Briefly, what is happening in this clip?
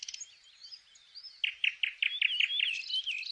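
Small songbirds singing: phrase after phrase of very rapid chirping trills mixed with short whistles.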